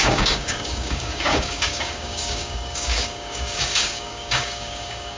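A person moving about a room with a wooden floor: a handful of irregular knocks and thuds, the loudest about half a second in, over a faint steady hum.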